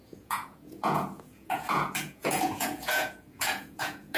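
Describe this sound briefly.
A metal spoon scraping and clinking inside a stainless-steel mixer-grinder jar, scooping out ground red chilli chutney paste.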